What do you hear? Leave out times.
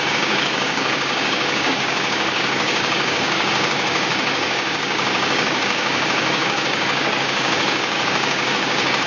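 Sawmill machinery running steadily with an engine sound.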